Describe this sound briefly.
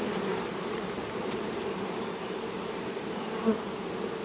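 Honey bees buzzing steadily around an opened hive, a dense, even hum.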